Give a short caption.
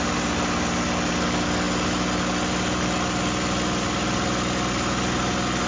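P-51D Mustang's Packard Merlin V-1650-7 V12 engine running steadily in flight, heard from inside the cockpit over a constant rush of airflow noise.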